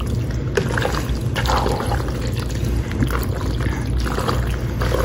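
A spoon stirring penne pasta coated in Alfredo sauce and shredded cheese in a pot: faint, irregular squishing with a few small clicks.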